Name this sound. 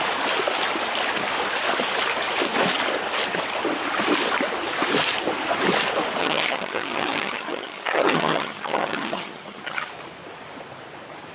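stream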